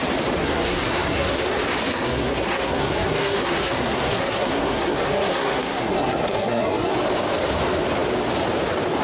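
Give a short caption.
Autorack cars of a CSX freight train rolling past close by at speed: a steady, loud rumble of steel wheels on rail, with repeated clacks as the wheels cross rail joints.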